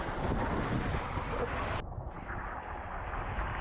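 Water churning and sloshing around a person in an icy pool, with wind buffeting the microphone. About halfway through, the sound suddenly turns duller as its highest part drops away.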